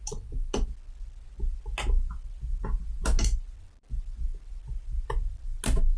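Light scattered clicks and scrapes of a cardboard earbud box and its paper insert being handled. A few sharper clicks come about one and a half seconds in, about three seconds in, and near the end.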